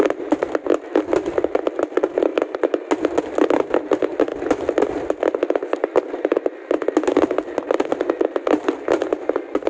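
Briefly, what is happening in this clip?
Fireworks display going off.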